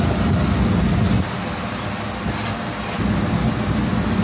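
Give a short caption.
New Jersey Transit bilevel commuter train standing at the platform, its diesel locomotive and on-board equipment running with a steady low hum.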